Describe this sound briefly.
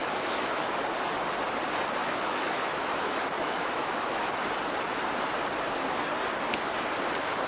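Steady rushing of water, an even noise with no breaks, during heavy rain.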